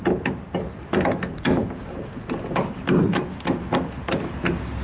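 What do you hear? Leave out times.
Screws being driven by hand with a screwdriver into a metal electrical box and cover plate.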